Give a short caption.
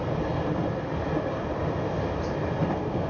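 JR Kyushu 813 series electric train running steadily, heard from just behind the cab: continuous wheel-on-rail and running noise with a faint steady whine and occasional clicks from the track.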